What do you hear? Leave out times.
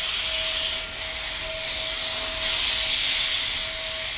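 Norfolk & Western 611, a 4-8-4 steam locomotive, approaching slowly with its cylinder cocks open.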